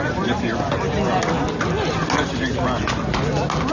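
Pickleball paddles striking the plastic ball: a few sharp pops, the loudest about halfway through and near the end, as a rally is played.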